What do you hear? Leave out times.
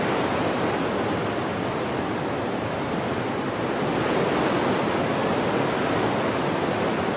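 Wind blowing in gusts.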